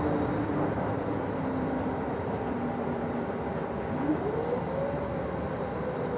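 Nova Bus LFS city bus under way, heard from inside: a steady rumble of drivetrain and road noise. About halfway through, the drivetrain note climbs quickly in pitch, then slowly eases back down.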